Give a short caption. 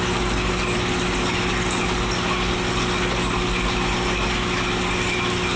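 Steady running-water noise from an aquarium tank, with a low steady hum underneath.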